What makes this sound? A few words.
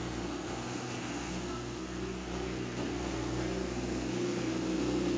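vehicle engine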